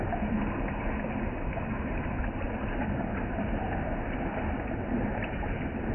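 Rain falling onto a pond's surface: a steady wash of sound with many small scattered drop ticks.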